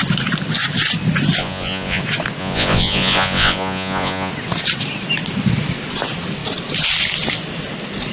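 Knife cutting and scooping the flesh out of a halved watermelon: faint, scattered crisp crunches of the blade through the wet fruit, with a longer, louder crunch about three quarters of the way through.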